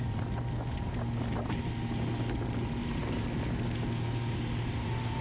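Twin Honda BF250 3.6-litre V6 outboards running steadily at about 3500 rpm at cruising speed, a steady low engine hum, with wind on the microphone.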